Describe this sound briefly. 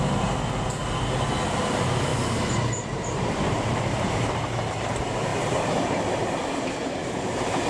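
A Class 66 diesel freight locomotive, with its two-stroke V12 engine, approaches and passes close by with a train of freight wagons.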